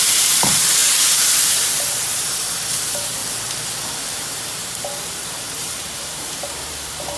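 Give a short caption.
Spice paste frying in oil in a metal wok, stirred and scraped with a spatula that clicks and taps against the pan.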